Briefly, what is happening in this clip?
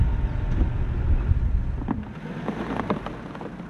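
Subaru Legacy 3.6R's 3.6-litre flat-six engine running at low speed as the car creeps forward up plastic drive-on ramps, with a few short sharp knocks from the tyres and ramps.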